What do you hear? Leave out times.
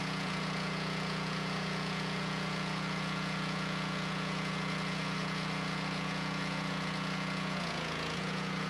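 Simpson gas pressure washer's small air-cooled engine running steadily at constant speed just after a cold start.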